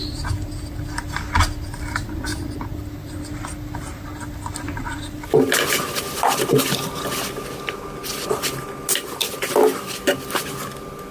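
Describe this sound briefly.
Hand-tool and wire-handling noises: sharp clicks and snaps from side cutters working on a power cable, scattered among soft rustles and scrapes of wires.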